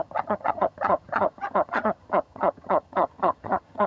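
Duck quacking in a quick, even run of short quacks, about four a second.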